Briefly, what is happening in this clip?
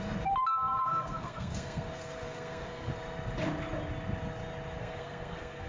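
JCB backhoe loader's diesel engine running with a steady whine as the backhoe arm lifts and swings a heavy steel bucket hung from a chain. Several metal clanks and scrapes from the bucket and chain.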